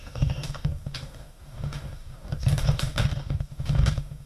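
Close handling noise: rubbing, bumping and clicking as things are moved about right by the microphone, stopping near the end. A brief faint high beep sounds near the start.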